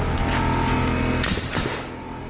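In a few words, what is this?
nail gun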